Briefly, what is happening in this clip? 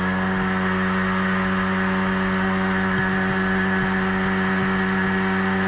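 Small youth ATV engine heard on board, running hard at a nearly steady high pitch as the quad laps a dirt track, with a rough rumble underneath.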